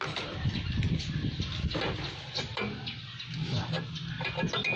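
Scattered sharp clicks and taps of hand tools and parts being handled around the brake master cylinder, with a faint low steady tone in the background.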